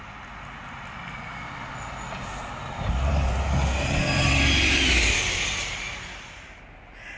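VDL Ambassador city bus driving past close by: its diesel engine and tyres grow louder as it approaches, peak as it goes by about two and a half to four and a half seconds in, then fade away.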